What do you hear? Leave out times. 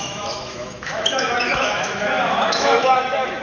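Basketball dribbled and bouncing on a hardwood gym floor during play, as scattered sharp knocks, under indistinct voices of players and spectators in a large gym.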